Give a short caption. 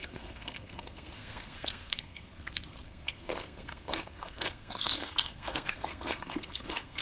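Close-miked eating: two people chewing mouthfuls of rice and curry and working the rice with their fingers, making a steady run of short wet clicks and bites. A faint low hum runs underneath.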